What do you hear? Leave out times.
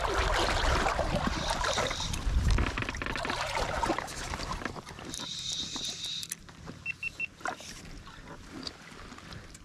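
River water lapping and gurgling against the pontoons of a drifting fishing pontoon boat, with scattered knocks and clicks from handling the fly rod and reel.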